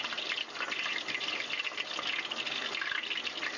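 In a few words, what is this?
deep frying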